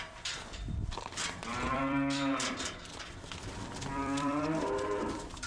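Dairy cow mooing twice, two long calls a little over a second each with about a second between them, amid scattered knocks and clatter.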